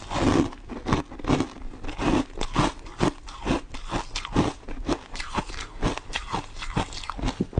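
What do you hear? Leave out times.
A person biting into and chewing foam ice (frozen aerated ice) close to the microphone: a steady run of crisp crunches and crackles, one after another.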